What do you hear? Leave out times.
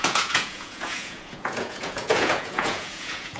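Sheets of printer paper being handled, rustling and sliding, in many short irregular bursts.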